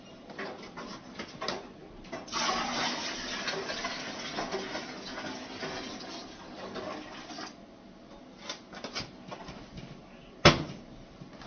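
Hot boiled water poured from a cooking pot into a plastic fermenting bucket, an even splashing pour of about five seconds. About two seconds before the end comes a single sharp knock.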